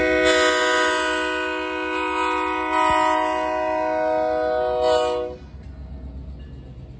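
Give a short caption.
Diesel freight locomotive's horn sounding for a grade crossing: a short blast.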